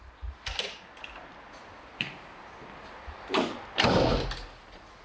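Wooden door being handled: a few separate sharp clicks and knocks, then a louder clatter lasting about half a second, about three and a half seconds in.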